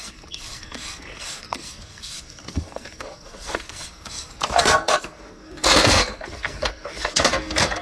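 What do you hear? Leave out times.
Trigger-spray bottle of insect repellent spritzed in short hissing bursts.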